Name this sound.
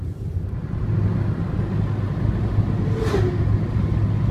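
car interior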